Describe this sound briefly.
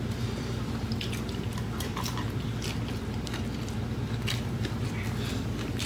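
Close-up eating sounds of people eating by hand: chewing, with many scattered sharp clicks and small crunches, over a steady low hum.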